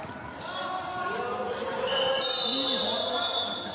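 Voices calling out in a large, echoing sports hall, with a high, steady whistle blast starting about halfway through and lasting over a second, the loudest sound; a referee's whistle between plays of a youth American football game.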